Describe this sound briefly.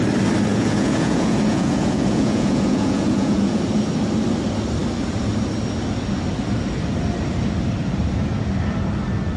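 Jet airliner's engines running, a loud rumble with a thin high whine over it, fading steadily as the aircraft taxis away.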